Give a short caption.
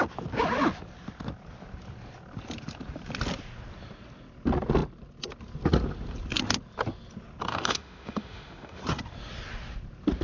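Zipper of a soft-sided cooler being pulled, in several short strokes, mixed with scraping and knocks as things are moved in and around the cooler.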